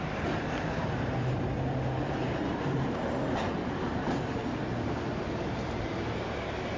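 Vintage electric streetcar passing close by on street tracks in city traffic, a steady rumble with a low hum and a few sharp clicks from the running gear.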